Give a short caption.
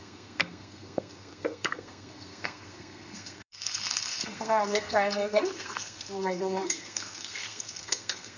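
A spoon stirring and clinking in a stainless steel bowl, mixing dry ground spices, with kitchen clatter.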